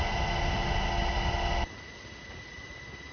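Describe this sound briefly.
Aircraft engine noise heard from on board, a loud steady rumble with several steady whining tones.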